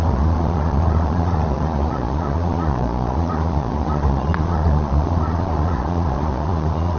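A steady low rumble, with faint short bird calls repeating about twice a second. About halfway through comes a single sharp click: a putter striking a golf ball.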